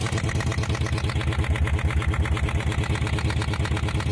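A 1-inch impact wrench, reduced down to a 3/8 socket, hammering steadily and rapidly on a very tight cylinder head bolt. It starts abruptly and is very loud.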